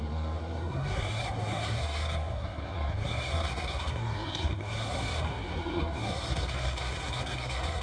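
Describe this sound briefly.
Drift car engine, heard from onboard, revving up again and again through gear changes as it pulls away.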